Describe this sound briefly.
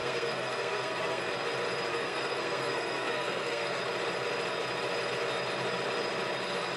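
Metal lathe running.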